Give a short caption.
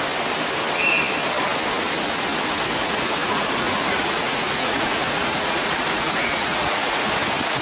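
Steady rush of flowing water from a stream, an even hiss that never lets up.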